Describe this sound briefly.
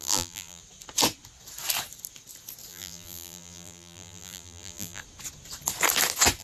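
Glossy slime being squished, stretched and folded by hand, giving irregular sharp clicking pops and crackles.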